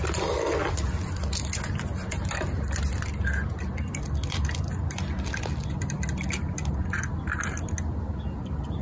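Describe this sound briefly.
Scattered small clicks and taps as a die-cast First Gear toy garbage truck, its yellow front-load container and little plastic toy wheelie bins are handled and set down on concrete, over a steady low background rumble.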